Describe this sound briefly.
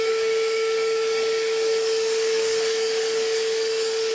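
Vacuum cleaner switched on.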